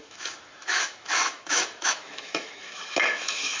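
Knife spreading soft butter across a slice of crisp toast: about five short scraping strokes, two to three a second, then a sharper knock a little past three seconds in.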